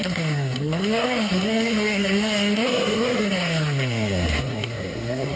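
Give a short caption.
Mitsubishi Magna rally car's engine revving up and falling away over and over as it is driven hard through a muddy gymkhana, with a constant rush of tyre, mud and water noise on a roof-mounted microphone.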